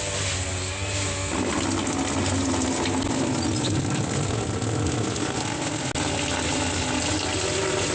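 Tap water pouring and splashing into a plastic tub, starting about one and a half seconds in. Behind it runs the steady buzz of a grass cutter's engine.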